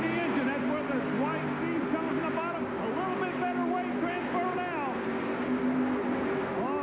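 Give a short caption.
Multi-engine modified pulling tractor running at full throttle as it drags the weight sled down the track, its engines holding a steady, even tone, with voices over it.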